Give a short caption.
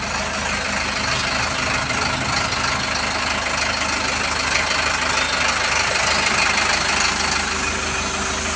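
The 49 HP diesel engine of an Escorts TRX15 pick-and-carry crane idling steadily.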